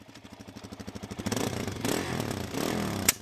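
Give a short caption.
Suzuki DR-Z supermoto's single-cylinder engine running and revving, with sharp backfire pops from the exhaust.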